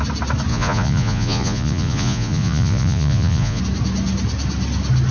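A machete blade scraping the charred skin of a spit-roasted bird in a few short strokes, over a steady chirring of insects.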